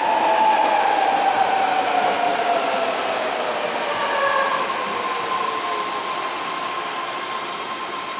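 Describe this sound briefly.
A BART train pulling into the station.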